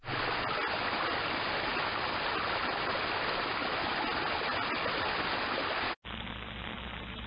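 Steady rush of running water at a garden pond, starting after a brief gap. It cuts off about five and a half seconds in, giving way to a fainter hiss with a low steady hum.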